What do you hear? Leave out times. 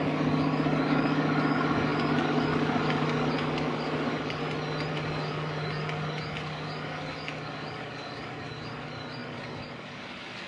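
DCC sound-fitted model diesel locomotives running on a model railway: a steady diesel engine drone from the decoder speaker over the running of the trains on the track.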